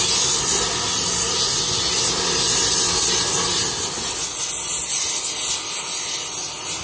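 Gas welding torch flame hissing steadily against the cast iron tractor transmission housing, heating the crack for a flame spray weld repair.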